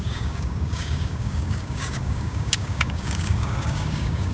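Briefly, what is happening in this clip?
Plastic oil drain pan dragged out from under the car over dry leaves and grass.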